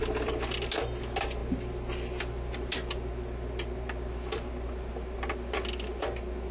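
Irregular clicks and rattles of the record changer mechanism of an Admiral suitcase record player as its tone arm and spindle parts are handled, with a low steady hum underneath.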